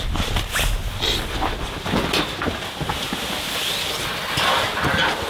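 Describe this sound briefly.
Steel tent stakes and a wire stake puller clinking.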